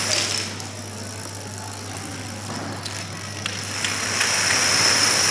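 Thousands of small plastic dominoes toppling in chains: a dense, rushing clatter with a few distinct clicks. It eases off for a couple of seconds, then swells louder again past the middle. A steady low hum runs underneath.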